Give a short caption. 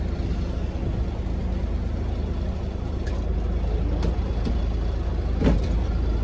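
Old truck's engine running steadily, heard from inside the cab.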